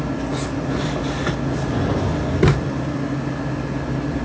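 Steady low electrical or fan-like room hum, with two sharp knocks: a loud one a little past halfway and a fainter one near the end.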